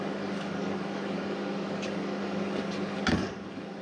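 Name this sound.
welder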